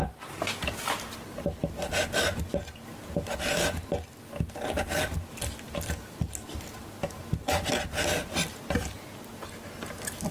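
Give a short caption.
Kitchen knife cutting and scraping fish liver and stomach on a wooden cutting board: the blade taps the board again and again, with scraping strokes between.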